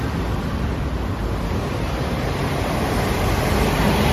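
Kawasaki KLX250's single-cylinder four-stroke engine, fitted with an FMF Powerbomb header, idling steadily, getting a little louder near the end.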